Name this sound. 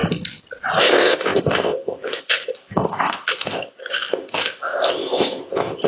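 chewing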